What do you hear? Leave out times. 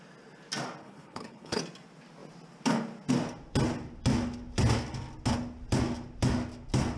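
Hammer striking the sheet-steel parts of a computer case. A few scattered blows come first.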